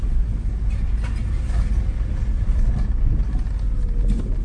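Car driving slowly along a dirt track, heard from inside the cabin: a steady low rumble of engine and tyres.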